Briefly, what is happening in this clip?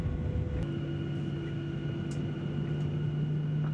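Jet airliner cabin noise heard from a window seat.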